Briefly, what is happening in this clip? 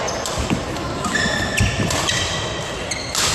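Badminton rally: a few sharp racket strikes on the shuttlecock, with shoes squeaking briefly on the court mat.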